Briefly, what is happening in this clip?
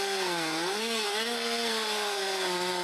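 Stihl MS 362 two-stroke chainsaw running at full throttle while ripping a log lengthwise in a chainsaw mill, its pitch sagging and recovering again and again as the chain loads up in the cut. The chain is new and sharp.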